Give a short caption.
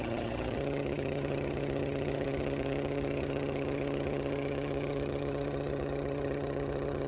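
Onan MDJE diesel generator set running steadily.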